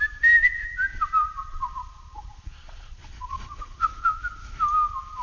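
A person whistling a short tune faintly, in two phrases whose notes step up and then back down. A single sharp knock comes just before the end.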